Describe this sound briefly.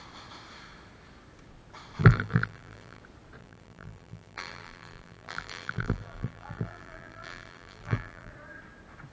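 Scattered knocks, thuds and sharp clicks of a player moving with gear, with rustling between them.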